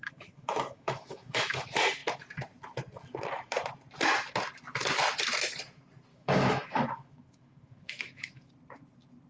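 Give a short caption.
Trading-card packs and cards being handled and opened by hand.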